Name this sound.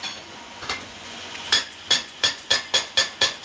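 hydraulic hammer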